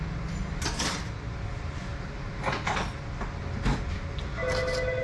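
Metal parts of a Mercedes 722.6 (NAG1) automatic transmission being handled on the bench: a few separate clinks and knocks as clutch-pack parts are slid off and set down. Near the end a steady humming tone begins.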